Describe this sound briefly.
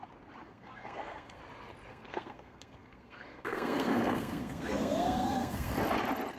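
Traxxas X-Maxx RC monster truck's brushless electric motor whining up and down in bursts of throttle, with loud rushes of tyre and drivetrain noise as it tears across grass and tarmac on Pro-Line tyres.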